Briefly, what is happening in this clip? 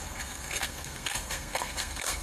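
Wallpaper scissors snipping and crinkling at the foil pouch casing of a swollen LiFePO4 battery cell.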